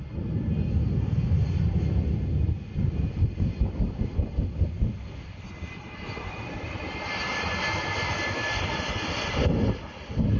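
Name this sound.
airplane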